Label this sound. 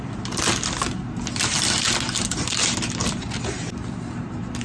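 knife cutting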